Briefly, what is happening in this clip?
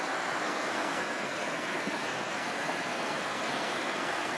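Sea surf breaking and washing up a sandy beach on a choppy sea, a steady rushing wash, with wind.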